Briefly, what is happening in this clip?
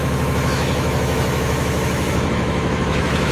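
Roof tile pressing machine running with a steady hum.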